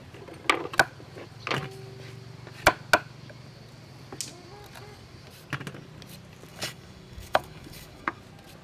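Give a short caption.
Cleaver striking a wooden chopping block while cutting sausage links apart.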